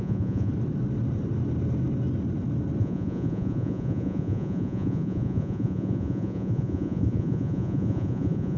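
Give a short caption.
Boeing 737-700 cabin noise during the climb after takeoff, heard inside the cabin: the steady low rush of its CFM56-7B jet engines and the airflow.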